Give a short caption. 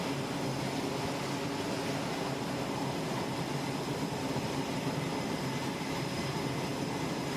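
E-2D Hawkeye's twin turboprop engines running with propellers turning while it taxis on a carrier deck: a loud, steady engine and propeller noise with a thin high whine over it.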